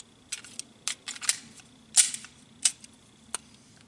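Sharp metallic clicks and clacks of pistols being handled and set down on a bench after being cleared, about eight at uneven intervals, the loudest about two seconds in.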